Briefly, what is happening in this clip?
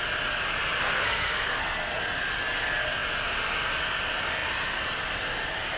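Cordless Dyson handheld vacuum running steadily with a high-pitched whine as its motorized brush head is passed back and forth over a carpeted car floor mat, sucking up grass clippings, sand and dog hair.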